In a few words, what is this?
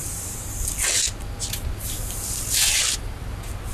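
scraping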